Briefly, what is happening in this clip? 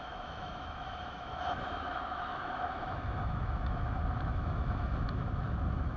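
Airflow rushing over the microphone of a camera carried on a mini-wing paraglider in flight.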